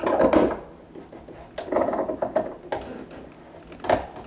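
Slip-joint pliers gripping and turning the slip nut on a sink drain's PVC tailpiece as it is tightened: three short spells of scraping and clicking.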